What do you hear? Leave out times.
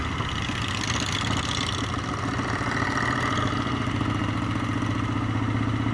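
Motorcycle engine running while riding.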